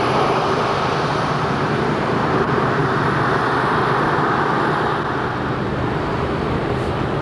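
Steady drone of a propeller aircraft engine running, easing slightly about five and a half seconds in.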